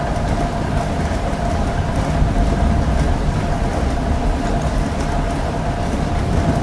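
Steady rain pattering on the windows of a moving rail carriage, over the carriage's low running rumble and a steady hum.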